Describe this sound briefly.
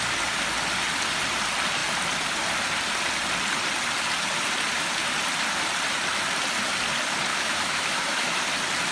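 River water rushing steadily over the edge of a shallow concrete ford.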